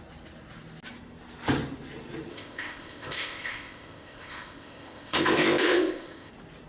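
Handling noises on a tiling job: a knock about one and a half seconds in, a short hiss a little later, and a louder half-second scrape or clatter about five and a half seconds in.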